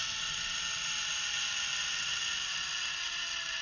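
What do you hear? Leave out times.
Zipline trolley pulley running along a steel cable, with a whirring hum over a rushing hiss.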